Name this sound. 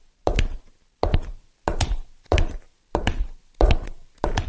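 knocking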